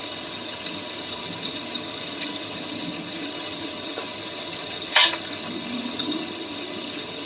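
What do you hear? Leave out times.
Aerosol spray paint can sprayed in short bursts close to a bike frame's tubes, with clicks and rattles from handling the can between bursts.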